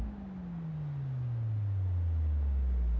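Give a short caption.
Cinematic sound-design effects. A deep bass tone slides downward and settles into a sustained sub-bass drone.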